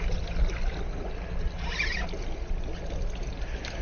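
Water splashing and sloshing beside the boat as a hooked saithe is played at the surface, over a steady low rumble.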